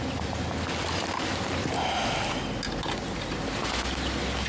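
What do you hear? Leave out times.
Light clicks, taps and rustles of hands handling fishing line and a small fish as it is swung in from the water and held for unhooking.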